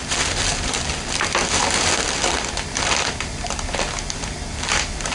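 Dry rice noodles wrapped in thick material, worked close to the microphone as a bone-sawing foley effect: irregular, muffled crunching and crackling.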